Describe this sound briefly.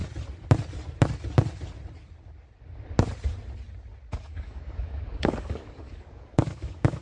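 Daytime fireworks display.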